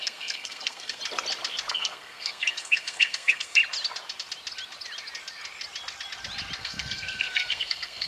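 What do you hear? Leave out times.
Wild birds singing.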